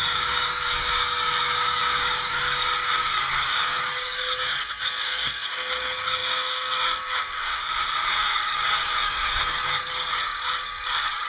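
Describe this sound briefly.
Electric horse body clippers running steadily with a high whine that wavers slightly in pitch as the blades move through the coat.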